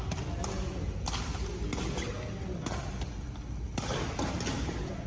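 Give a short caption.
Sepak takraw balls being kicked and bouncing off the court floor.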